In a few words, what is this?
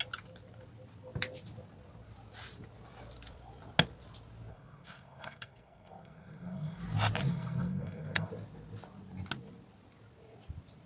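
LEGO bricks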